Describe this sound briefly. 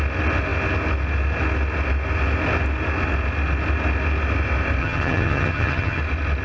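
Ultralight aircraft's engine and propeller running steadily in level flight: a constant drone with a strong low hum and a steady higher whine.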